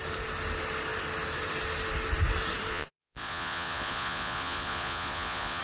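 Portable neck fan running: a steady whirring hiss of air with a faint motor hum. It breaks off for a moment about three seconds in, then a similar steady whir resumes, with a soft bump shortly before the break.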